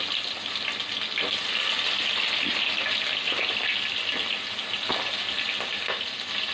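Sliced onions sizzling in hot oil in a pot, fried to be browned, with a few crackles.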